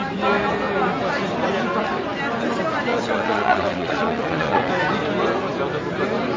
Super Fourchette, Rue des Hirondelles, Bruxelles, Belgique - Conversations in the street before a concert
Tech Note : Sony PCM-D100 internal microphones, XY position.